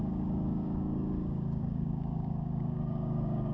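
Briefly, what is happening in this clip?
Performance car engine under hard acceleration on a race track, its pitch climbing through each gear and dropping at the shifts and lifts.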